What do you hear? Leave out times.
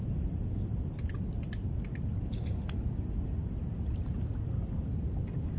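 Wind rumbling steadily on the microphone.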